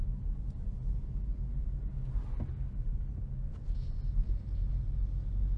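Steady low rumble of a car's engine and tyres heard from inside the cabin while driving on the road.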